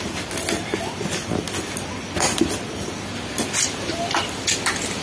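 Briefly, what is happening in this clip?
Scattered light clicks and taps, two of them sharper, from a plastic salt shaker and fingers mashing roasted tomato with chopped onion in a small stainless steel plate.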